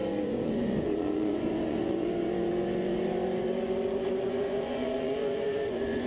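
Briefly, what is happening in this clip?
Limited late model race car's V8 engine at racing speed, heard from inside the cockpit.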